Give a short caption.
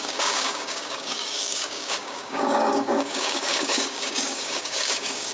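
Whetstone rubbing along a knife's steel edge in repeated strokes, a rasping scrape.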